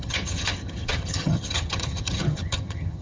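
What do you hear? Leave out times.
Matches struck against the side of a matchbox, a string of short scratchy strikes.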